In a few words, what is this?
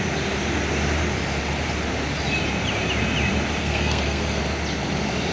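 rain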